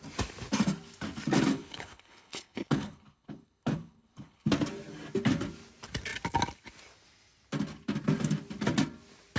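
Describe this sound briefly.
Split firewood being stacked piece by piece into the firebox of a small steel Pomoly tent stove: repeated wooden knocks and thunks as the logs strike each other and the stove.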